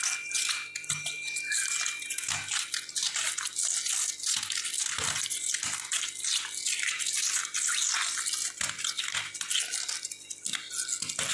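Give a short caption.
Freezer frost being crunched close up: dense, irregular crackling crunches that go on without a pause.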